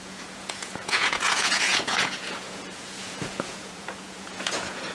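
Soft rustling of paper pages handled by a hand, with a sharp tick about two seconds in and a few faint ticks later.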